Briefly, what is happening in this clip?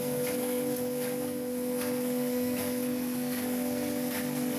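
Rotary single-knife sheet cutter and sheet stacker of a corrugated cardboard single facer line, running.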